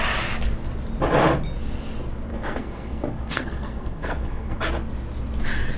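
Soft rustling of paper and a book being handled at a desk, with a few light taps and clicks; the loudest rustle comes about a second in.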